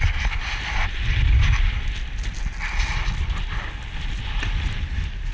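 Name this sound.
wind noise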